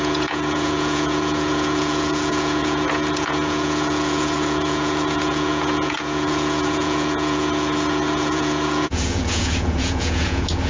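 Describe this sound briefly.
A handful of short, sharp metallic clicks as a tin can of boiled linseed oil is handled and tipped against a rag, over a steady background hum.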